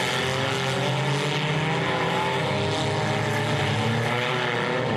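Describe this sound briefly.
Several modified front-wheel-drive race car engines running hard at once on a dirt track. Their overlapping pitches keep rising and falling as the cars accelerate and lift.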